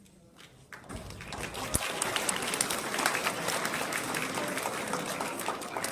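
An audience of schoolchildren applauding in a gym, the clapping starting about half a second in and growing into a dense, steady applause. A single thump sounds about one and a half seconds in.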